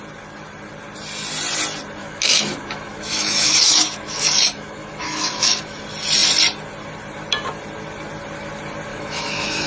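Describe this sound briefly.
Turning tool cutting a spinning wooden blank on a wood lathe, over the lathe's steady hum.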